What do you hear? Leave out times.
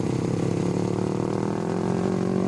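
Small dirt bike's engine running steadily near idle while the clutch is eased out in first gear.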